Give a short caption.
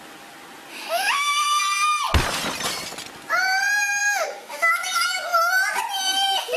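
A woman shrieking and squealing in disgust, long high-pitched cries broken into several bursts, while feeling something unseen with her hands.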